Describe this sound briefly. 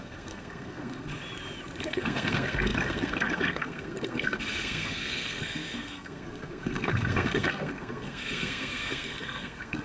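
Scuba diver breathing through a regulator underwater.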